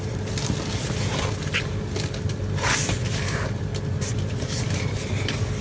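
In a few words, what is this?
cardboard box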